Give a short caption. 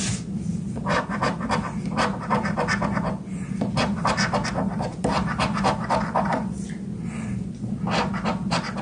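A coin scratching the coating off a paper lottery scratch-off ticket in quick back-and-forth strokes, with several short pauses between spots.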